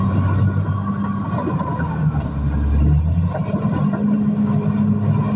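Caterpillar D6R XL bulldozer's diesel engine running steadily at working revs. About halfway through its note sags and deepens for a second or so, as if under load, then picks back up.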